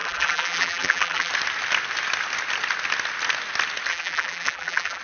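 Audience applauding, many hands clapping, gradually dying down near the end.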